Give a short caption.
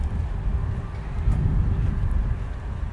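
Wind buffeting the microphone during an outdoor walk.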